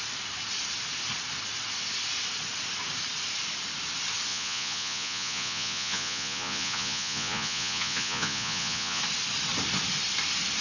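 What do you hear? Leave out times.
WD Austerity 2-8-0 steam locomotive moving slowly with a steady hiss of steam that grows louder as it comes closer.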